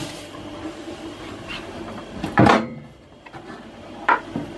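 A wooden galley cupboard door or counter lid knocks once, loudly, about two seconds in, and a sharp click follows near the end, over a faint steady low hum.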